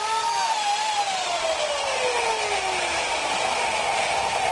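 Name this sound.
chainsaw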